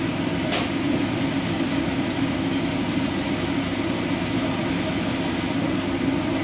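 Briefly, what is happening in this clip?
Minced beef and bean sprouts frying in a nonstick pan, stirred and tossed with a spatula, with a few light spatula clicks against the pan, over a steady low hum.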